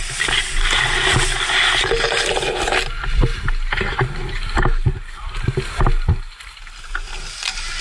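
Tall grass and brush rustling and swishing against the camera and gear as a person pushes through it, with several scattered sharp snaps and knocks.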